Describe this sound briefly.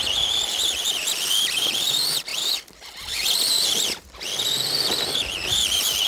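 Electric motor and gears of a scale RC 4x4 truck whining at a high pitch that wavers up and down with the throttle as the truck spins its tyres in snow.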